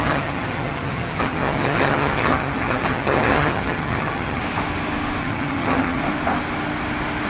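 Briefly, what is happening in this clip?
Tata Hitachi crawler excavator running: a steady low diesel engine hum with higher tones that step up and down as the boom and bucket work.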